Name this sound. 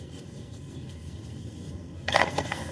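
oil pan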